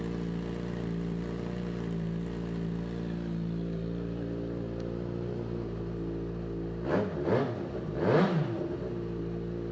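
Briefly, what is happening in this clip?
A 2009 Yamaha FZ-6R's 600 cc inline-four, fitted with a Two Brothers Shorty aftermarket exhaust, idling steadily.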